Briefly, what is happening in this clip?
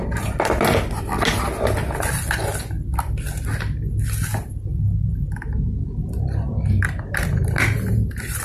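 Plastic wireless charging dock and its cable handled by hand: scattered clicks, taps and rustles.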